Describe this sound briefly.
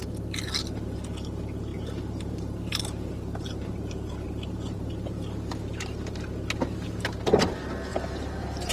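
Car engine idling, a steady low hum in the cabin, with scattered crinkles of a chip bag and crunching of chips over it, and one louder sharp knock or crackle late on.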